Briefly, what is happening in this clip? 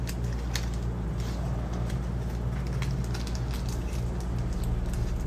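Scattered light clicks and taps of small model-kit parts, a screw and a screwdriver being handled, over a steady low hum.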